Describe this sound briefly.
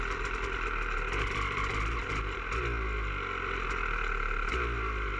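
Motocross bike engine running at low speed, with the throttle opened and closed several times so the pitch rises and falls.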